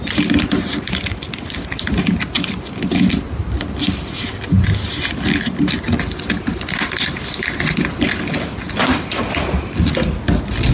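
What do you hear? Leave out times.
Origami paper being folded and creased by hand against a wooden tabletop: faint, scattered rustles and crinkles.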